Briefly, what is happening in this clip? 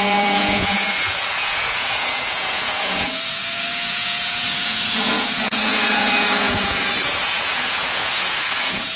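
Electric angle grinder with a cutting disc cutting through the sheet metal of a square tin can, a loud continuous grinding.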